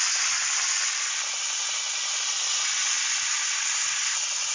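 Dupli-Color Bed Armor compressed-air spray gun spraying soapy water in a loud, steady hiss, flushing the pickup hose and tip clean; it stops abruptly near the end.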